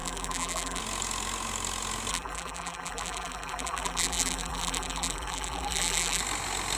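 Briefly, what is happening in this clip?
Belarus tractor's diesel engine running steadily while its front blade pushes soil.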